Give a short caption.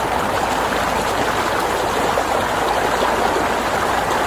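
A steady rush of flowing water, even and unbroken.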